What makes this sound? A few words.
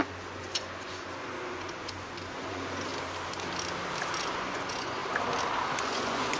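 ratchet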